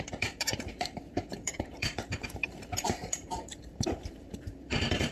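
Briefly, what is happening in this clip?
Metal spoon clinking and scraping against a stainless steel food tray during a meal: many short clinks.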